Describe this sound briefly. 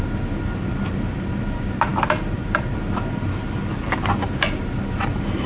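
Light plastic clicks and taps, about a dozen in scattered clusters, as the mirror door on a 2007 Honda CR-V sun visor is flipped open and pressed shut on its broken hinge, now rebuilt with a nail as the pivot pin and JB Weld.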